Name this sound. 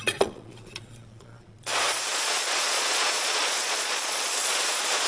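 angle grinder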